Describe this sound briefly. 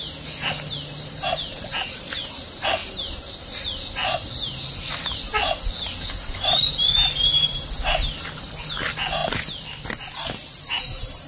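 Insects drone steadily in a high pitch.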